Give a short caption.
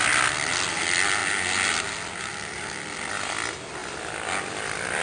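Motocross motorcycles racing on a dirt track, their engines revving up and down through the gears as they pass.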